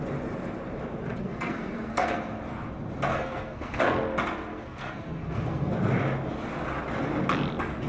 Köln, Deutz - skaters
skaters practising alongside building, creating interesting revererations between the concrete ceiling and ground
(Olympus LS5, Primo EM172 binaural)
Cologne, Germany, 17 May 2012, 17:10